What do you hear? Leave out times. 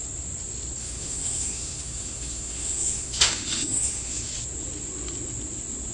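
Garden ambience.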